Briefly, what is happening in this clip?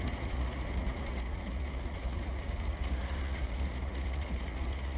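Steady road noise inside a moving car on a rain-soaked road: a low rumble from engine and tyres with an even hiss of tyres on wet pavement.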